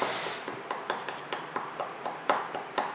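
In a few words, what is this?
spoon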